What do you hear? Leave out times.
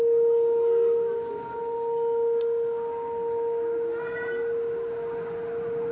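Federal Signal 2001-130 rotating electromechanical outdoor warning siren sounding a steady alert tone, its level slowly swelling and dipping as the horn turns. Other sirens wail faintly in the distance underneath.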